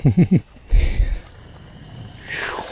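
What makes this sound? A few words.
voices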